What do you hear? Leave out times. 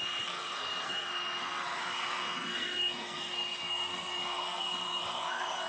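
Canister vacuum cleaner running steadily as it sucks dust off carpet: a constant high motor whine over a rushing hiss.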